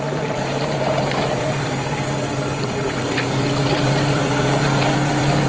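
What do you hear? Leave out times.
1/10-scale RC crawler on an Axial SCX10 III chassis driving through water: a steady electric motor and gear whine over splashing and wet noise.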